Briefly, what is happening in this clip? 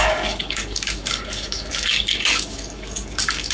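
Close-miked eating of spicy marinated fertilized eggs (活珠子): gloved fingers breaking and peeling the wet eggs, with small crackles, squelches and chewing throughout.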